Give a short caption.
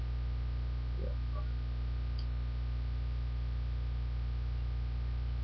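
Steady low electrical mains hum with its overtones picked up by the recording microphone.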